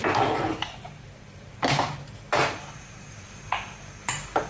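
Wooden spoon knocking and scraping in a pot of thick barley porridge (genfo) as it is mashed and stirred, a handful of separate knocks. A gas hob burner is clicked alight partway through, the sharpest click about two seconds in.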